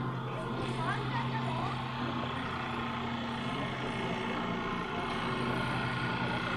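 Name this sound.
engine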